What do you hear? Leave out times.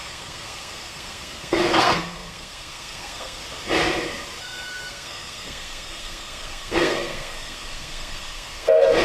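Narrow-gauge steam locomotive getting under way.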